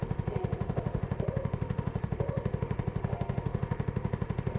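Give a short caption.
An engine running steadily at constant speed with a fast, even pulse.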